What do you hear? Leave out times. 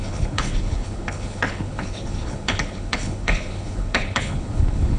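Chalk writing on a blackboard: irregular quick taps and short scratchy strokes as letters are written, over a low steady hum.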